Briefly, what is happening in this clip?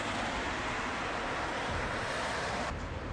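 A car passing close on an asphalt road.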